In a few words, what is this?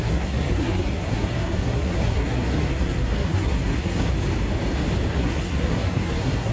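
freight train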